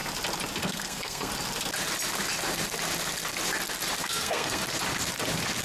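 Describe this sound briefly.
Hail and heavy rain falling on a paved street: a dense, steady hiss of rain dotted with many sharp ticks of hailstones hitting the pavement and vehicles.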